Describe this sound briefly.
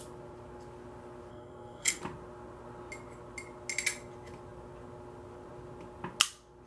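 Small metal parts of an AR-15 bolt carrier group clicking and clinking as they are handled and fitted together by hand.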